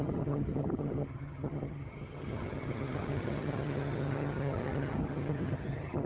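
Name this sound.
bus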